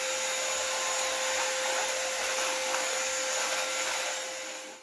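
Vacuum cleaner running steadily with one constant whine as its floor head is pushed over a tiled floor; the sound drops away near the end.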